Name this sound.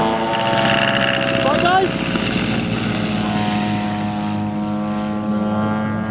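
model aircraft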